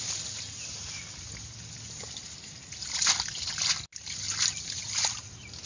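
Hands splashing and sloshing in shallow muddy water while groping for fish, with a few short splashes in the second half over a steady high hiss.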